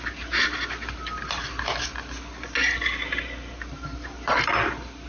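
Table knife cutting through a baked biscuit and clicking and scraping against a ceramic plate in short, scattered strokes, with a louder scrape near the end.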